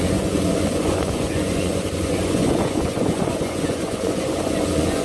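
Water taxi's engine running at a steady cruising speed, a constant low drone under the rush of the boat moving through the water.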